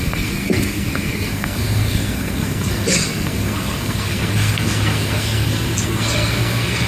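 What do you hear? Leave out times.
Outdoor ambience: a low rumble of wind on the microphone.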